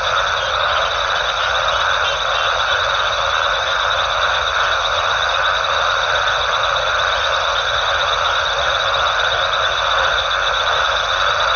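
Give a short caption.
Dense night chorus of frogs calling continuously, with a steady high-pitched trill running over it.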